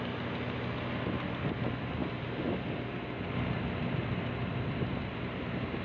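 Motorboat engine running steadily while the boat is under way: an even, unbroken drone with a low hum, mixed with rushing water and wind.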